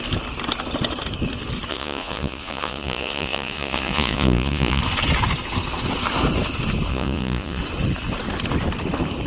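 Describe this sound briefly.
Mountain bike rolling fast down a dry dirt and rock trail: wind rushing over the microphone, with the tyres crunching and the bike rattling and knocking over bumps.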